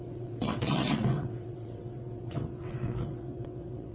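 Kitchen handling noises: a short loud clatter about a second in, then a few lighter knocks and rustles, over a faint steady hum.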